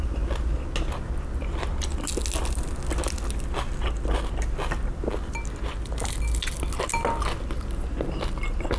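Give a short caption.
Close-up crunching and chewing of raw vegetables.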